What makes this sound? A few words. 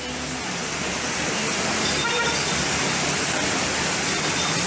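floodwater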